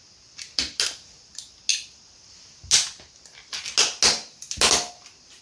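Plastic toy train cracking and crunching under the sole of a Nike Air Force 1 sneaker: a string of sharp cracks, a few around a half and one and a half seconds in, a loud one about two and a half seconds in, and a dense run of loud cracks near the end.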